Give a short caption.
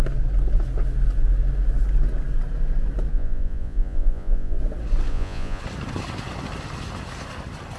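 Toyota Hilux driving on a gravel mountain track, heard from inside the cab.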